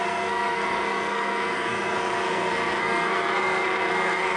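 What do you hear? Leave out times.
Enerpac hydraulic power unit of a Parker 83C-001 hose crimper running through a crimp cycle.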